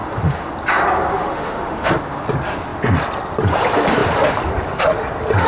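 Brown bear shifting and standing up in a water-filled metal tub: water sloshing and splashing, with a few irregular knocks about a second apart.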